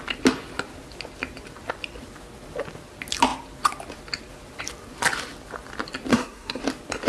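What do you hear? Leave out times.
Close-miked eating of a cream-filled macaron: bites into the crisp shell and chewing, with irregular sharp crunches and crackles between softer, wetter chewing.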